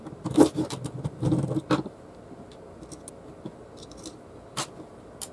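Hand handling of a CD-ROM drive's metal laser-sled mechanism during disassembly: scattered light clicks and short scrapes of small metal parts and a screwdriver against the sheet-metal frame. The loudest click comes about half a second in, with a few more scrapes around one and a half seconds in.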